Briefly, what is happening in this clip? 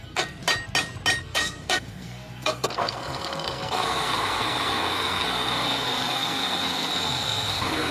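A hammer tapping a centre punch into a thick steel piece cut from a rail, about seven sharp strikes.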